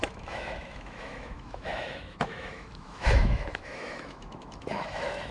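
A cyclist breathing hard and gasping after a steep climb, with a few sharp clicks and a brief loud low thump about three seconds in.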